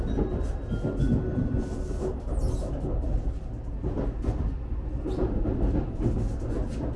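Shinkansen Nozomi bullet train running, heard from inside the car: a steady low rumble with light clicks and rattles.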